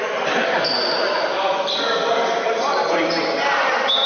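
Basketball being dribbled on a gym floor, with short sneaker squeaks around a second in and again after three seconds. Voices of players and onlookers echo through the hall.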